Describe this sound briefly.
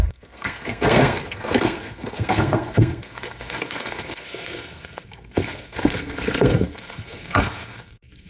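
Cardboard boxes being opened and bubble-wrapped parts pulled out: cardboard scraping and flaps rustling, with plastic bubble wrap crinkling in uneven crackles.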